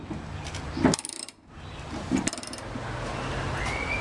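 Socket ratchet working a tight hinge bolt, giving two short bursts of light metallic clicking, about a second in and again a second and a half later.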